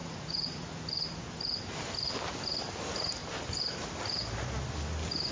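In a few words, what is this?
cricket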